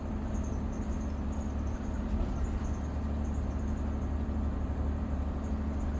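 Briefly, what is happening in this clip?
Scania OmniCity single-deck bus heard from inside the passenger saloon while on the move: a steady low engine and drivetrain drone with road noise.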